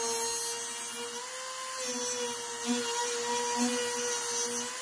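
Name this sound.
rotary tool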